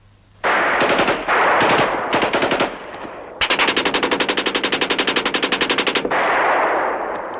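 Submachine-gun fire in a brick building. About half a second in come several short rapid bursts, then after a brief pause one long burst of nearly three seconds, with the echo dying away afterwards.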